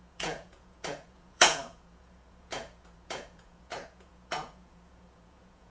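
Drumsticks striking a practice pad slowly, one stroke at a time: seven strokes, the third much the loudest. It is an accented down stroke among light taps, a 16th-note accent pattern with double strokes played out stroke by stroke.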